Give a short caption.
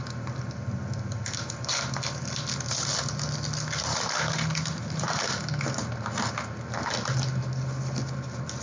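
Trading-card box and pack wrappers being torn open and crinkled by hand: a long run of irregular crackles and rips.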